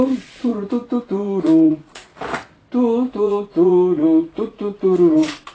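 A man humming a tune without words, in short held notes, with a few sharp clicks from boxes being handled.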